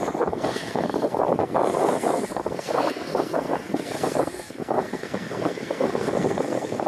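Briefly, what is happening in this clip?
Wind buffeting the camera microphone.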